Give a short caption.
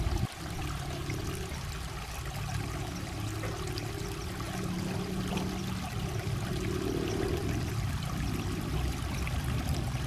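Shallow stream running over rocks, a steady trickle of water, with a few faint clicks.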